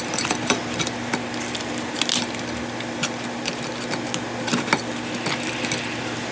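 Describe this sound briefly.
Kitchen utensils and dishes being handled: scattered, irregular clinks and knocks over a faint steady hum.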